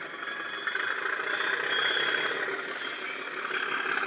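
Bachmann Class 37 model's LokSound sound decoder playing the English Electric diesel engine sound through a small EM1 speaker in the fuel tanks. The sound gets louder about a second in as the unseen locomotive approaches.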